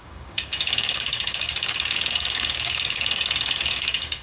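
A bicycle's rear freehub ratcheting as the drivetrain is turned by hand, its pawls clicking rapidly and evenly. The clicking starts about half a second in and thins out to a few separate ticks near the end.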